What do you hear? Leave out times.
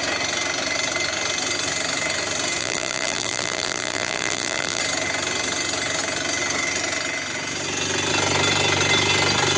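Truck-mounted borewell rig drilling rock with its down-the-hole air hammer: the rig's diesel engine and air compressor running hard while compressed air blasts dust and rock cuttings out of the bore.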